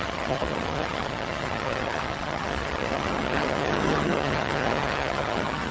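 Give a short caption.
Black Sea waves washing in and breaking against a shore of large boulders, a steady rush of surf that swells louder a few times as bigger waves hit the rocks.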